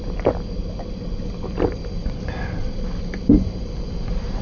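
Cooking at a Trangia stove: three soft knocks, the last and loudest about three and a half seconds in.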